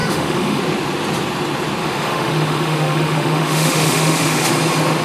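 Cabin noise of an Amagi Railway diesel railcar running: a steady engine hum and rumble, with a low droning tone that comes in about two and a half seconds in and holds.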